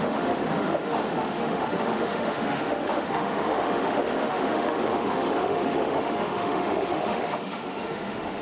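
Karachi Express passenger coaches rolling past close by, their wheels running over the rails. The sound drops about seven and a half seconds in as the last coach passes and the train moves away.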